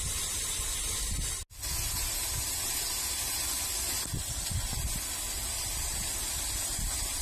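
Steady outdoor background hiss with irregular low rumbling, cut by a brief silent dropout about two seconds in, with a faint click a little after four seconds.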